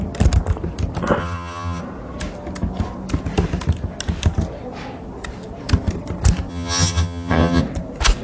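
Typing on a computer keyboard: irregular keystrokes, with a few sharper, louder key presses in the last few seconds.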